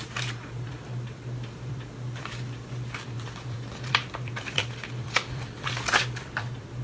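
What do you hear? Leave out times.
Scattered faint clicks and rustles of a plastic Blu-ray case and its paper insert being handled, over a steady low hum.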